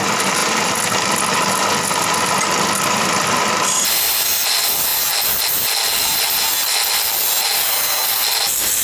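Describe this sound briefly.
An improvised wood lathe's motor starts up and spins a teak cylinder.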